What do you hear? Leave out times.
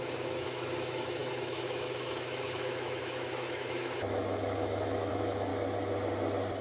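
Metal lathe turning a cold-drawn steel shank with a carbide insert tool: the lathe's motor and gearing run steadily under the hiss of the cut.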